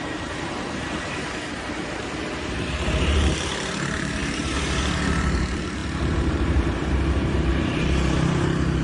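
Motorcycle engine running as the bike is ridden along a street, under a steady rushing noise; the engine picks up revs about three seconds in and again for a few seconds past the middle.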